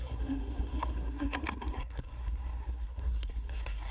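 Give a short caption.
Wind buffeting a helmet camera's microphone as a cyclocross bike is ridden at speed, a steady low rumble, with frequent rattles and knocks from the bike going over rough wet ground.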